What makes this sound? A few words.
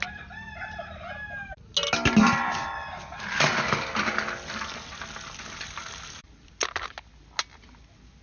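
rooster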